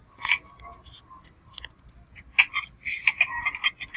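Screwdriver driving screws to fix a UPS circuit board in place: an irregular run of sharp clicks and scrapes, busiest in the second half.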